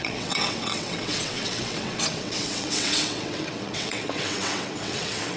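Metal knife and fork cutting through toast on a ceramic plate, with a few sharp clinks of cutlery against the plate, the loudest about half a second in and another about four seconds in.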